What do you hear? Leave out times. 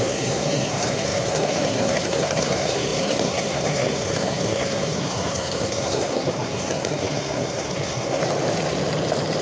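Bacon frying in a Trangia pan over a gas burner next to a rushing river: a steady hiss and rush throughout.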